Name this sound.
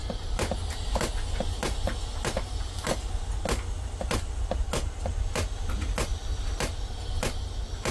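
clicks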